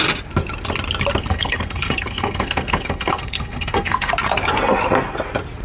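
Raw eggs being beaten in a glass mug: a utensil clicks quickly and unevenly against the glass through the wet, sloshing egg. The beating stops about half a second before the end.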